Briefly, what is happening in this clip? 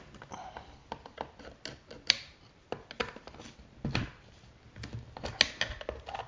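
Hand screwdriver undoing the screws on an external CB radio speaker's case: a run of irregular small clicks and taps as the screws are turned and the case is handled.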